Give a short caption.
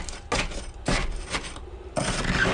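Thick frost buildup inside a freezer being scraped and dug out with a spoon and fingers, crunching and scraping in irregular bursts with short quieter pauses.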